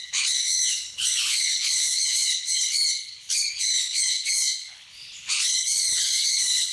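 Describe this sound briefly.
Sun conure calling over and over in quick, high, shrill chirps, with a couple of short pauses.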